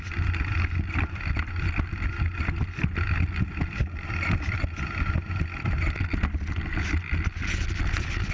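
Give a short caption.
Mountain bike ridden fast down a rocky forest trail: a steady rumble of tyres and wind on the microphone, broken by frequent knocks and rattles as the bike hits rocks and roots.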